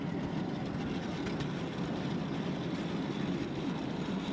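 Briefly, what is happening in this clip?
Miniature ride-on railway train running steadily along its track, with the continuous rolling noise of its small wheels on the rails heard from aboard the passenger cars.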